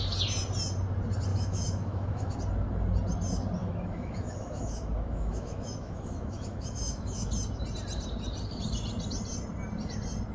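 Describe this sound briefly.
Wild birds chirping and singing in short repeated phrases, over a steady low background hum.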